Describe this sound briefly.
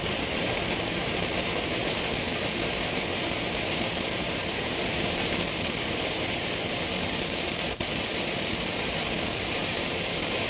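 Homemade coil-less alcohol stove with a single small jet, burning hard: the jet of fuel vapour and flame makes a steady, loud rushing hiss like a small jet burner.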